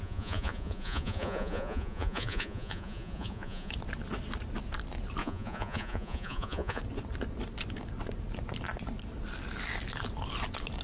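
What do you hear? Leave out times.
Close-miked biting and chewing of a chocolate ice cream bar with a crunchy crumb coating: dense, irregular crackling crunches all the way through.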